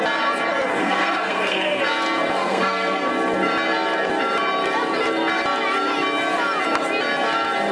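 Church bells ringing, many overlapping tones sounding on together, with voices chattering underneath.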